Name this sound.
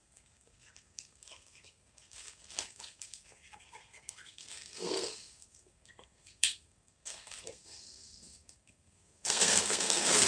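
plastic bag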